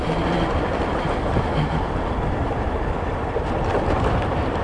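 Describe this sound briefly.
A 160 cc motorcycle being ridden along a dirt road: its engine runs steadily under a constant rush of wind and tyre noise.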